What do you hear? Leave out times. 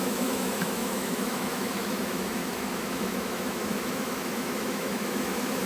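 A swarm of honeybees buzzing, a steady dense hum from many bees in the air and on the frames as they gather around their caged queen on an open hive box.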